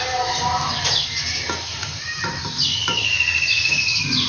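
Small birds chirping faintly: a few short falling chirps and one longer whistled note of about a second in the middle. A few light taps come from a pastry brush working in a metal pan.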